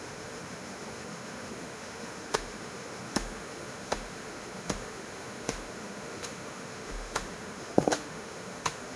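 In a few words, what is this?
knocking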